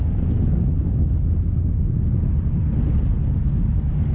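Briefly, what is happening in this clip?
Open-cockpit vintage race car's engine running at moderate revs as the car slows from about 55 to 20 mph, heard from the cockpit with steady wind and road noise.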